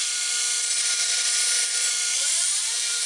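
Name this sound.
angle grinder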